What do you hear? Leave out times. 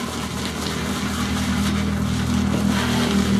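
Shaving brush swirled round a large ceramic shaving scuttle, working shaving soap into a lather from a brush that has been dipped in water and shaken out. It makes a steady wet brushing noise.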